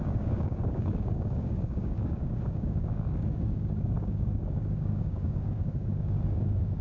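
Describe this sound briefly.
Piper Arrow's piston engine and propeller running at low taxi power, heard inside the cabin.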